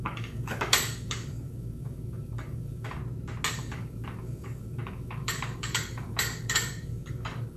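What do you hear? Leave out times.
Irregular sharp clicks and small knocks of a screwdriver working Phillips head screws out of a plastic motorcycle fender and turn-signal assembly as the part is turned in the hands, over a steady low hum.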